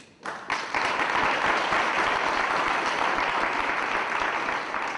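Audience applauding: a few scattered claps about half a second in, quickly swelling into full, steady applause.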